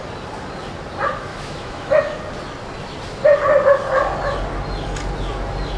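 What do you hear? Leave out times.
A dog barking and yipping in short, scattered bursts.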